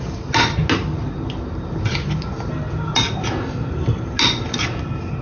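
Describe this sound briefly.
A spoon stirring a thick white mixture with dried dill in a ceramic bowl: soft scraping, with four sharp clinks as the spoon strikes the bowl.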